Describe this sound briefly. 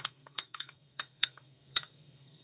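A spoon clinking against cookware and spice containers.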